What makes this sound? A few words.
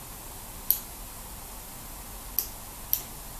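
computer mouse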